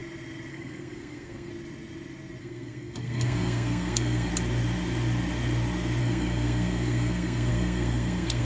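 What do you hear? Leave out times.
Steam pressing equipment at a tailor's ironing station, with a hose-fed steam iron, running with a low electric hum that pulses on and off in a fast, even rhythm.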